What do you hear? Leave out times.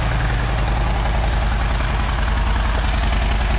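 2006 Harley-Davidson Street Bob's fuel-injected Twin Cam 88 V-twin starting up and settling into a steady idle through what sounds like the standard exhaust.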